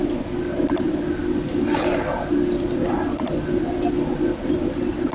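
Computer mouse clicking: three pairs of quick, sharp clicks about two seconds apart, over a low steady hum.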